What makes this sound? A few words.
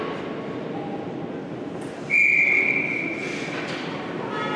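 whistle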